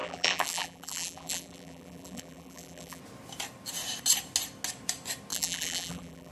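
Metal spoon scraping and clinking against a granite mortar and a ceramic bowl as pounded roasted grated coconut is scooped out. The scrapes and clicks come in two spells with a quieter pause between, and one more scrape near the end.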